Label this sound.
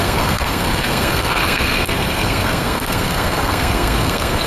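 river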